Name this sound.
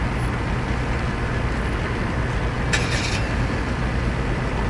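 ship engine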